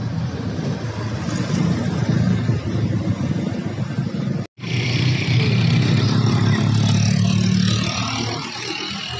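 Road traffic passing on a highway: vehicles going by, with one louder, closer pass about two-thirds of the way in that then fades. The sound drops out for an instant at the halfway point.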